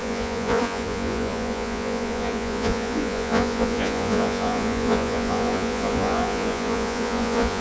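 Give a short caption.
Swarm of honeybees in flight, thousands of bees making a steady buzzing hum, with a few brief louder buzzes now and then. The sound of a swarming colony that has split off and is searching for a new home.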